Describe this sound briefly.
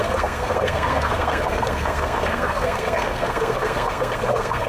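River water flowing, heard through a waterproof action camera's microphone underwater: a steady bubbling trickle dense with many tiny pops and ticks.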